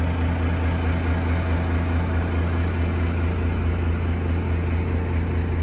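Boat engine idling steadily, a low even drone.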